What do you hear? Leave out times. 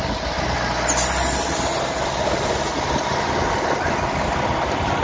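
A pickup jeep's engine running with a steady low rumble as it drives along a rough dirt track, heard from its open rear load bed.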